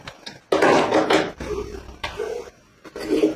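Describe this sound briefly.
Scattered clicks, taps and handling noises of small parts on a wooden bench: a power plug is pushed into its socket, and cylindrical lithium-ion cells are set into a plastic cell holder.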